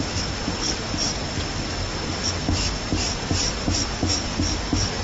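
Pencil sketching on paper: a run of short, light strokes, each a brief scratch of graphite across the sheet.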